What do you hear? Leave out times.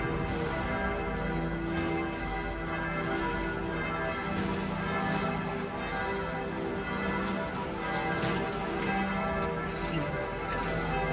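Church bells ringing a continuous peal: several bells sounding over and over, their long tones overlapping.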